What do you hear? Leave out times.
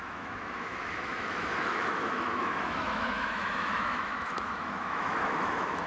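Fendt tractor running while it pulls a working two-rotor side-delivery hay rake past.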